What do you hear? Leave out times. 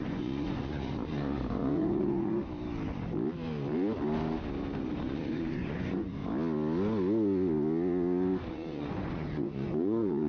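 Yamaha motocross bike's engine, heard from on the bike, revving up and easing off again and again as it is ridden hard, its pitch climbing through each burst of throttle and dropping sharply between them.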